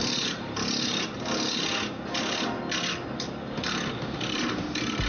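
Wood lathe with a turning tool cutting a piece of wood mounted off-centre for multi-axis turning: a run of short scraping cuts, about one or two a second, as the tool works the spinning blank.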